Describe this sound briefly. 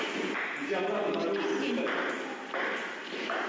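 Table tennis rally: the celluloid ball pinging sharply off the bats and the table, with a sudden start as the serve is struck. Players' voices and a shout are heard during and after the point.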